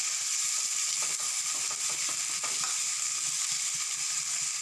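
Chopped onions and tomatoes sizzling steadily in hot oil in a metal kadai, with a steel ladle scraping and stirring through them now and then.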